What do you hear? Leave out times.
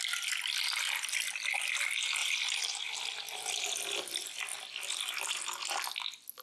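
Water poured in a thin stream into a pot of small potatoes.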